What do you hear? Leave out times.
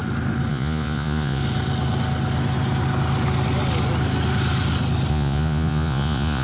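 BNSF diesel locomotives at the head of an intermodal freight train approaching and working upgrade, their engines making a steady low drone that grows gradually louder.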